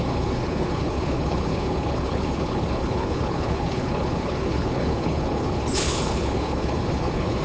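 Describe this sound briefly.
Diesel engine of a 2008 New Flyer transit bus heard from inside the bus: a steady low rumble at idle.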